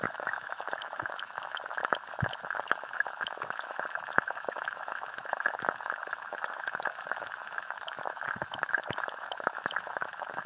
Anykščiai, Lithuania, river underwater
hydrophones in river's flora
Anykščių rajono savivaldybė, Utenos apskritis, Lietuva, 1 August